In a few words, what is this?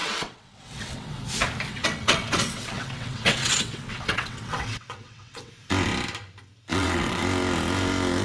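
cutting torch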